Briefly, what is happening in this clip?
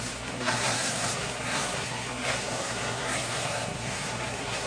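Red wine being poured into a hot enamelled cast-iron pot of browned onions and flour, hissing and bubbling steadily as a wooden spoon stirs and scrapes the bottom: the pot is being deglazed.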